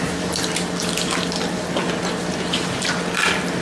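Close-miked eating sounds: scattered small wet clicks of chewing and a spoon working in a side cup of red beans and rice, with one slightly louder clack about three and a half seconds in. A faint steady hum runs underneath.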